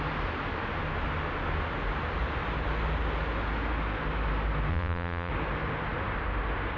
velbert, langenberg, dr.hans karl glinz str, autotunnel
stereo okm aufnahme in autotunnel, morgens
soundmap nrw: social ambiences/ listen to the people - in & outdoor nearfield recordings